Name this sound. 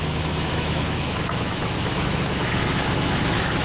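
SUV engine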